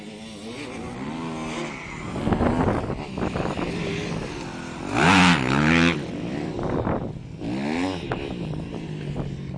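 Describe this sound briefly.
Dirt bike engines revving up and down as the bikes ride the track.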